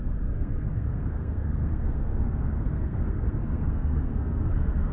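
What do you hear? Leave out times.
Steady low rumble of city traffic, even throughout with no single vehicle standing out.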